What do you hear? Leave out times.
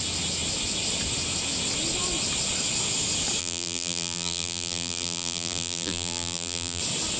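Cicadas calling in a steady, loud summer chorus, a high unbroken buzz that does not let up.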